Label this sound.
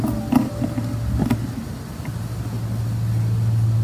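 hum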